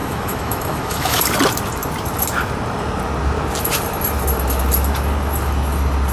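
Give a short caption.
Airedale terrier moving about at the edge of a pond.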